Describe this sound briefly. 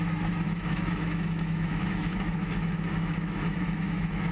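Engine of a snowplow vehicle running steadily as it pushes snow with its front blade: an even, unchanging drone.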